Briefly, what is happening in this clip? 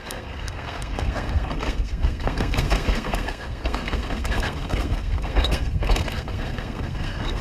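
Mountain bike riding down a dirt flow trail: wind rumbling heavily on the camera microphone over tyre noise, with a dense run of clicks and rattles from the bike.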